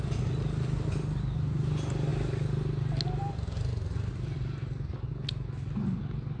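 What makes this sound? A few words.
engine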